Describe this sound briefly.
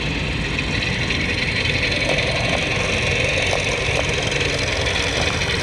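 Model diesel locomotives and cars running on the layout track: a steady clattering rattle of small wheels over the rails with a motor hum.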